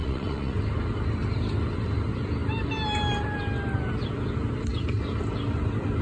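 A cat giving one long meow about two and a half seconds in, flat to slightly falling in pitch, over a steady low rumble.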